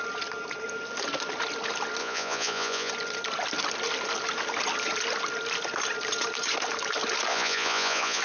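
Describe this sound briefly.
Sea water sloshing and splashing against the hulls of a sailing kayak-trimaran, with many small knocks and splashes.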